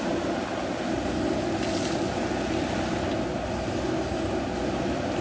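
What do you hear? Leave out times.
JCB 3DX backhoe loader's diesel engine running steadily under working load while the backhoe arm digs and swings.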